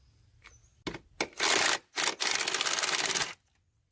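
Cordless impact driver hammering as it loosens bracket bolts: a couple of clicks, a short burst, then a longer run of rapid impacts lasting over a second, which cuts off suddenly.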